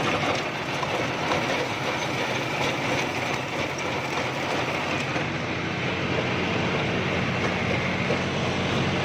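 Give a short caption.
John Deere 5075E tractor's three-cylinder diesel engine running steadily, heard from the driver's seat, with the rattle of a rotavator working the ground behind it.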